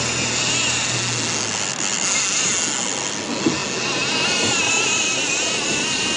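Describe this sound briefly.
Steady rush of wind and water wash past a moving boat at sea.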